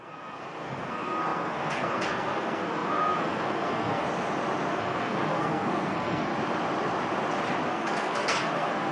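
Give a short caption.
Jet engines of a Boeing 767-300 airliner running while it taxis, a steady rush of jet noise.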